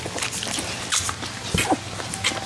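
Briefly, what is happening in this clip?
Bullmastiff dam licking her two-week-old puppies.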